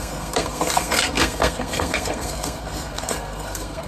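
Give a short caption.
Paper and packaging being handled while a quilting kit is unpacked.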